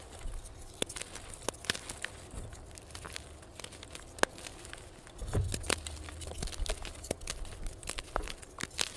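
Blocks of dyed gym chalk crushed and crumbled between fingers, a quick, irregular run of crisp cracks and crunches, sped up.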